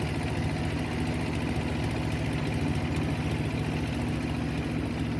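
Boat engine running steadily at an even speed, a low drone that holds its pitch.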